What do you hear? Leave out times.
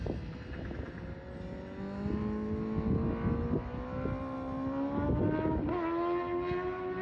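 Distant Honda CBR1000RR SP sportbike's inline-four engine running hard on the track.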